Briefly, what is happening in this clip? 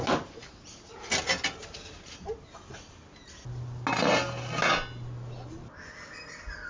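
Rusty pressed-steel tricycle seats being handled and set down on a wooden workbench. There are several separate metallic clanks and clinks, each ringing briefly.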